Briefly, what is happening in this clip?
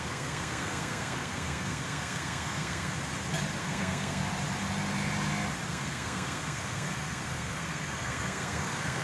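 Car driving on a wet road, heard from inside the cabin.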